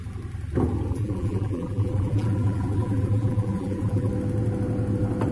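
LG WF-T7012EN top-load washing machine: a clunk about half a second in, then the machine runs with a steady hum and a faint whine. The lid's door magnet, which had rusted and brought up the dE error, has just been glued back on.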